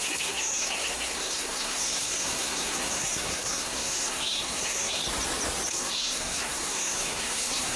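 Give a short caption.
Small wild birds chirping repeatedly in short high calls.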